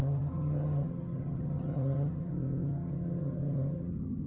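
2021 Ford F-150's 5.0 L V8 accelerating hard, heard from inside the cab. The engine note climbs and drops twice as the transmission upshifts, about a second in and again near the end.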